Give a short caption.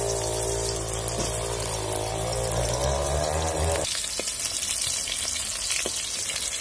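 Pieces of pumpkin sizzling as they fry in hot oil in a steel wok, with a metal spatula clicking and scraping against the pan.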